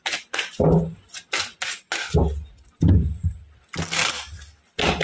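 A tarot deck being shuffled by hand, overhand: the cards clacking and knocking together in irregular sharp hits, about two a second, with a short brushing slide of cards about four seconds in.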